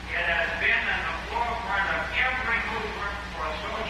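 Indistinct speech over a steady low electrical hum in the recording.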